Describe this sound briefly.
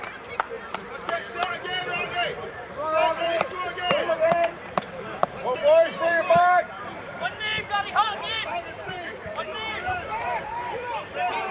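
Several people's voices shouting and calling out at once, raised and high-pitched, with no clear words.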